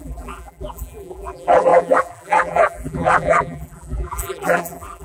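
A dog barking: around ten short barks, mostly in quick pairs, starting about one and a half seconds in.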